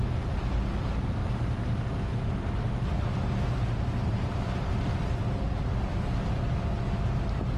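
Motorboat underway at speed: a steady engine drone under the rush and churn of its wake, with wind buffeting the microphone.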